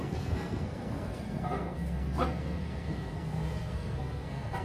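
A steel truck wheel rim is fitted and clamped on a lathe chuck. It clanks loudly against the metal once at the start, then knocks lightly a few more times, over a steady low machine hum.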